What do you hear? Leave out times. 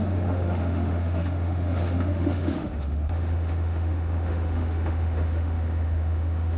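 Heavy diesel construction machinery running: a loud low engine rumble that steps up and down in pitch as the machine works.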